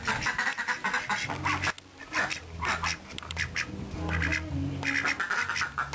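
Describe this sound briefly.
Mallard drake quacking in rapid runs of calls, in three bursts.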